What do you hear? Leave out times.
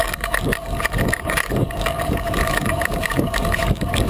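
Rolling noise of a 36-inch Coker unicycle tyre on a dirt-and-gravel trail, a dense crunching and rattling heard through a camera mounted on the unicycle.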